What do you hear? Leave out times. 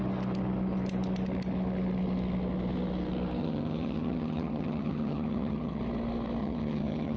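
An engine running steadily with a low drone.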